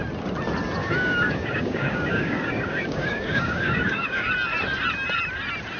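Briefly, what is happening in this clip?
A flock of birds calling, many short overlapping calls that come in two long surges, over a steady low rumble.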